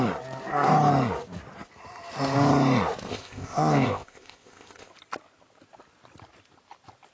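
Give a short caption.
A large animal roaring in a bout.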